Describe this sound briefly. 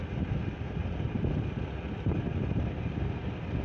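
Motorcycle running along an open road, the engine's steady drone mixed with wind buffeting the microphone.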